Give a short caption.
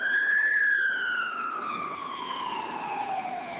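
Several fire apparatus sirens wailing together as a battalion chief's SUV and a ladder truck respond, their pitches sweeping up and down and overlapping.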